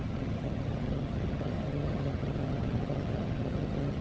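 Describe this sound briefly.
Piper Cherokee 180G's four-cylinder Lycoming O-360 engine and propeller droning steadily in flight, heard from inside the cabin, with a low, even hum and no change in pitch.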